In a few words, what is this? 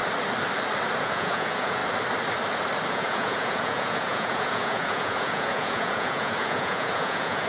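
water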